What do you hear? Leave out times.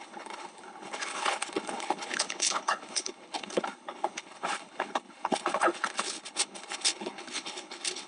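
Hand work in a motorcycle's engine bay: faint rustling and scraping of a cloth and parts being handled, broken by scattered sharp clicks and knocks of plastic and metal pieces.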